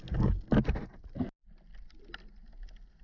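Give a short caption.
Underwater sound heard by a camera mounted on a speargun: a steady low rumble of moving water under a constant crackle of small clicks.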